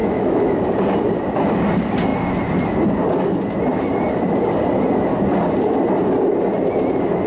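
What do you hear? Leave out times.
Meitetsu electric train running along the track, heard from the driver's cab: a steady rumble of wheels on rail, with a thin high tone that wavers slightly in pitch.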